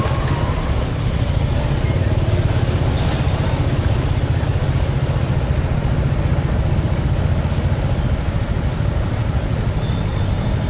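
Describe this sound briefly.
Steady low rumble of motor traffic and vehicle engines.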